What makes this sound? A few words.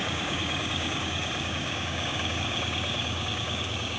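locomotive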